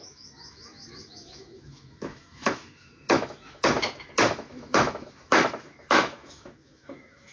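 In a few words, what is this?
tool strikes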